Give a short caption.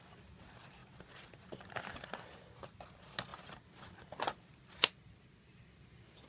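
Handling noise of a phone held close up.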